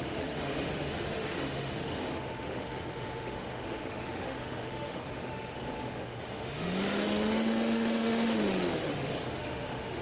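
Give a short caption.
Electric RC trainer plane's brushless motor and propeller whining in flight, heard from atop the wing over a steady rush of wind.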